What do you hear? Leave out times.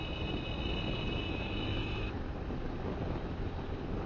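Motorcycle engine running at cruising speed with wind rushing over the microphone.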